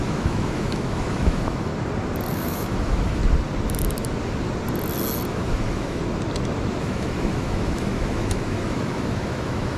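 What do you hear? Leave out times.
Steady rush of a small creek's flowing water.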